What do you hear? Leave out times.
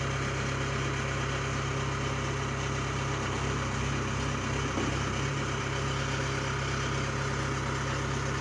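Kubota DC68G Harvesking combine harvester's diesel engine running steadily at low speed.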